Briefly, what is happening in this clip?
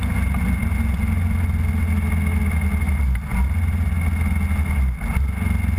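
Engine of the camera vehicle running steadily at low revs on a slow lap, with a steady high whine and road and wind noise.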